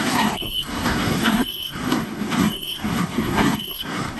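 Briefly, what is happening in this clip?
Open-cam paper cup making machine with an ultrasonic heater running at about 65 cups a minute.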